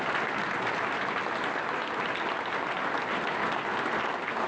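Church congregation applauding steadily, dense clapping from many hands.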